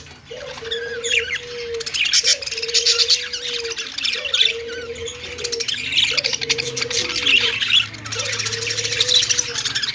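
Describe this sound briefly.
A flock of budgerigars chattering, with many quick chirps, warbles and squawks overlapping.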